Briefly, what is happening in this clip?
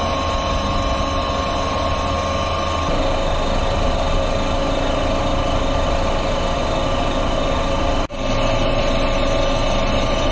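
Macaroni-making machinery running steadily: the pasta extruder's cutter and the shaking perforated sieve tray give a continuous mechanical hum with steady tones.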